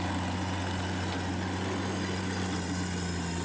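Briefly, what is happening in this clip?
Bobcat MT85 mini track loader's Kubota diesel engine running steadily while the machine is worked and driven on its rubber tracks.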